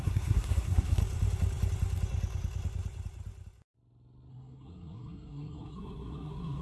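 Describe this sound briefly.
Moto Guzzi V7 Stone's transverse V-twin engine. First the bike pulls away and fades.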